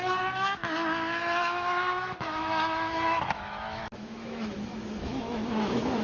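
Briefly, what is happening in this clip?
Rally cars driven hard past on a tarmac stage, one after the other: the engine note climbs through the revs and drops back at each gear change, with sharp cracks at some of the shifts.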